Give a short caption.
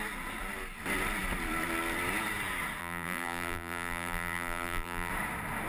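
Motocross bike engine heard from the rider's helmet, revving up and down repeatedly as it accelerates along a dirt track, the pitch rising and falling several times with brief dips where the throttle comes off.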